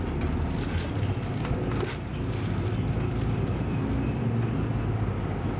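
City bus under way, heard from inside the passenger cabin: a steady low engine drone mixed with road noise, and a few sharp rattles from the bus fittings about one and two seconds in.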